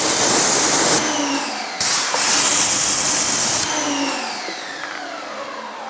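Active 2.0 electric pressure washer spraying a hissing jet of water in two long bursts, about two seconds each, its motor humming under the spray. Each time the trigger is released the motor's whine falls in pitch, and after the second burst it slides steadily down as the motor winds down.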